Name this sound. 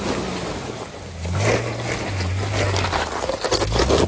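4x4 engine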